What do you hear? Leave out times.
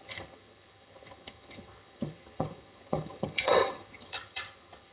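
Scattered metal clicks and clinks of slip-joint pliers gripping and working two steel guide rods out of a plastic CNC Z-axis housing.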